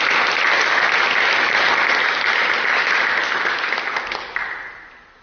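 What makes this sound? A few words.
applause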